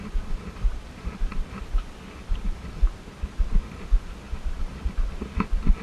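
Footsteps walking on a sandy dirt road, heard as dull low thumps in a steady walking rhythm, mixed with the handheld camera jostling with each step.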